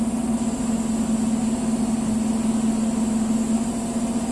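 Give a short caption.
A steady machine hum, low and unchanging, with a faint high-pitched whine above it.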